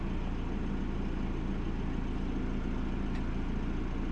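Delivery van's engine idling steadily, an even low hum.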